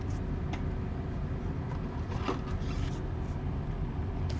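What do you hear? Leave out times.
Light rustling and small clicks of a trading card being handled in clear plastic sleeves and a rigid plastic holder.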